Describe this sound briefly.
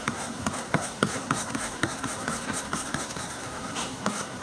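Soft graphite drawing pencil scratching across paper in quick, repeated shading strokes, faint and irregular, as a tulip's leaves are darkened.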